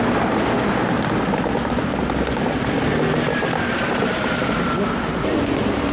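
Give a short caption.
Street ambience.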